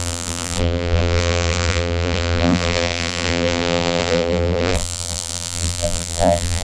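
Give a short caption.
Rustling and crackling of ferns and dry leaf litter as a person crawls and shifts through forest undergrowth.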